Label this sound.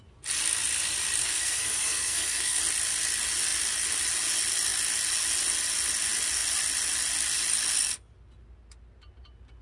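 ratchet wrench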